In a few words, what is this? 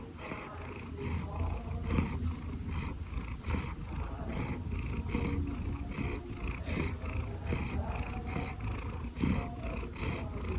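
cat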